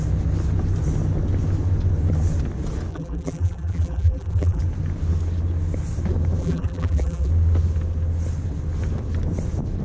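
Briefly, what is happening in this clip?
Fishing boat's engine running with a steady low hum, with wind noise on the microphone.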